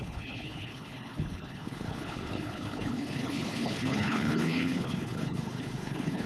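Motorcycle engine idling, then pulling away and accelerating from about two seconds in, its pitch rising as it gets louder.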